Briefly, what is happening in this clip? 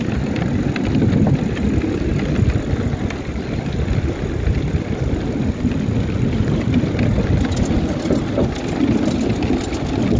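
Bicycles rolling along a wooden boardwalk: a steady low rumble from the tyres over the planks.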